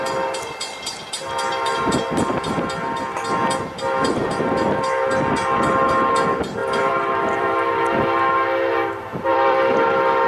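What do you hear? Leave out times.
Locomotive air horn sounding a chord of several notes in a string of long blasts with short breaks.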